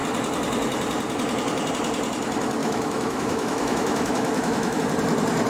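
ShengMing multi-head embroidery machine running, its heads stitching in a steady stream of rapid needle strokes.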